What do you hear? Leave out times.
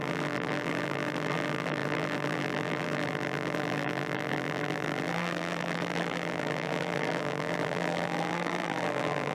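Two-stroke chainsaw running at high throttle while cutting into a squared log, its engine pitch wavering and dipping as the bar loads in the wood.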